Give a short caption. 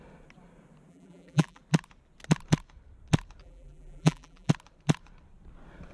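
Gas airsoft pistol fired in single shots, about ten sharp cracks at irregular spacing.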